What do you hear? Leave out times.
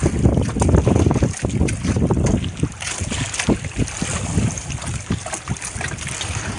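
Wind buffeting the microphone over water lapping at a small boat, with scattered small knocks.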